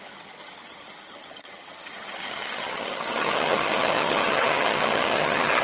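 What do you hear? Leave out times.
Small waves breaking and washing up a sandy beach, the surf swelling and fading.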